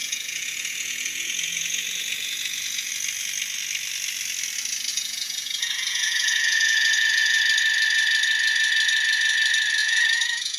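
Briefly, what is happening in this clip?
Model-train sound decoder (ESU LokSound Micro V4.0) playing the diesel engine sound of a Bemo HOm RhB Tm 2/2 service tractor through the model's tiny speaker, a thin hissy engine running as the model drives.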